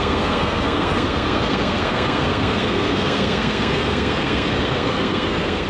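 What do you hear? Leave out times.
A train passing by on the line.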